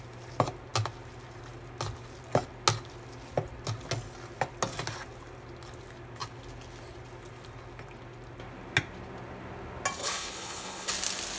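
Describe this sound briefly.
Metal tongs stirring oysters in egg batter in a stainless steel bowl, with many sharp clicks against the metal.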